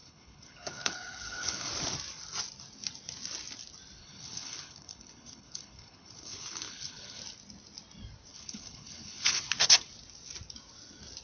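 Woven plastic sack rustling and crinkling under a calico cat as a hand strokes it and the cat shifts about, with a sharp burst of crackling about nine and a half seconds in.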